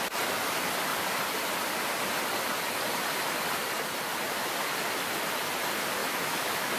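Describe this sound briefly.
Water rushing over rocks in a stream.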